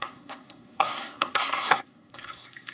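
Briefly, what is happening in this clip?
Metal spoon stirring homemade oat milk in a bowl.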